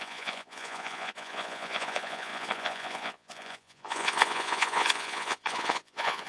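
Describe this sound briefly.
Hand saw cutting wood in quick back-and-forth strokes, trimming protruding wooden dowels flush with a chair leg. The strokes come in uneven runs, with a few brief pauses.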